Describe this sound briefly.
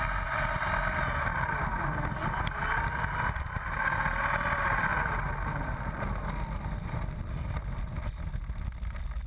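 RC model T-28 Trojan airplane's motor and propeller, heard up close from a camera mounted on the plane.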